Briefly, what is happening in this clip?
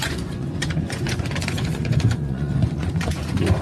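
Steady low hum inside a parked airliner's cabin.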